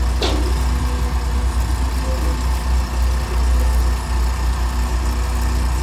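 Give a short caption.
Steady low rumble of an idling vehicle engine.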